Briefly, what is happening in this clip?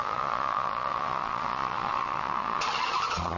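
Ram 1500 TRX's supercharged 6.2-litre Hemi V8 being started.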